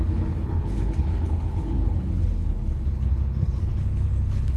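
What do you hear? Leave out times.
Diesel engine and running noise of an ADL Enviro 400 double-decker bus, heard from inside the passenger saloon.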